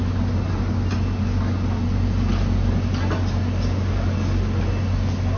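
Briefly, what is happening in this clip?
Steady low mechanical drone of machinery running, holding one even pitch throughout, with a few faint clicks.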